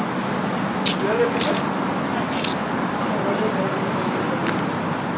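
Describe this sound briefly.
Busy outdoor transit-station ambience: a steady hum of traffic and background voices, broken by scattered sharp clicks and knocks.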